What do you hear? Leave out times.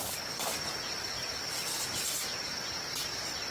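Insects trilling in a steady, high-pitched chorus.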